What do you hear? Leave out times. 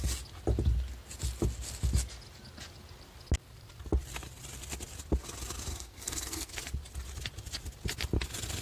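Small nylon brush scrubbing the degreaser-wet body of a Mikuni two-stroke carburetor from a 2000 Honda CR125, in short irregular strokes. A few sharp clicks and knocks break in as the carburetor is handled.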